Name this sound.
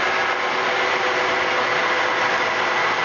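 milling machine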